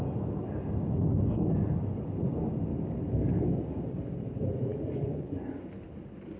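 Thunder rumbling. It swells about one and a half seconds in and again around three and a half seconds, then slowly fades away.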